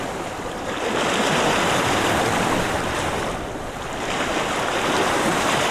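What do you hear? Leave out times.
Lake Superior waves breaking against an old pier: a constant wash of surf.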